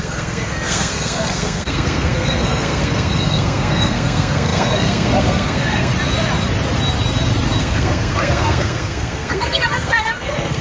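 Street traffic, with a steady low engine rumble running throughout and the chatter of a crowd of people talking over it.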